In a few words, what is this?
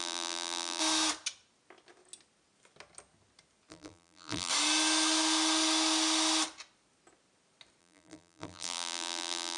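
cordless drill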